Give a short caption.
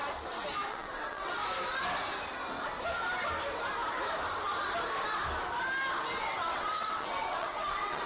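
A crowd of children shouting and chattering all at once, many voices overlapping in a steady, loud babble.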